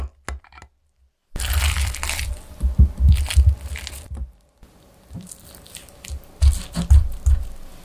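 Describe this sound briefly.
A knife cutting a baked, cheese-topped cabbage casserole in a glass baking dish.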